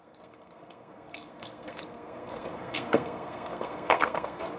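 Coconut milk pouring from a carton into a plastic Vitamix blender container, the pour getting louder as it goes.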